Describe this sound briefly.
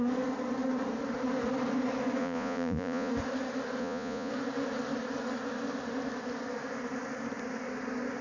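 Honeybee colony buzzing: a steady, dense hum, with a few brief knocks and louder swells as bees come close.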